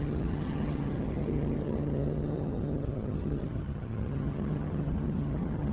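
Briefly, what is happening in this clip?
Steady road and engine noise of a car driving through city traffic, a low rumble throughout.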